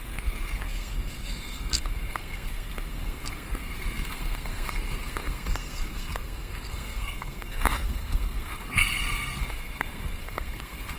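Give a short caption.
Water sloshing against a plastic sit-on-top kayak's hull as it drifts, with scattered small knocks and rustles from handling the fly rod and line.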